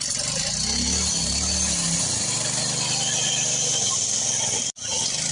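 Homemade trike's single-cylinder walk-behind-tractor engine running as the rider tries to drive it out of swamp mud. It revs up and falls back about half a second in, then runs on steadily under a steady hiss, with a brief break about four and a half seconds in.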